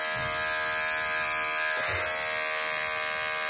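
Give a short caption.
Andis Pulse Li 5 cordless dog clipper with a 40 blade running with a steady buzz as it trims the hair on a dog's paw down to the pads.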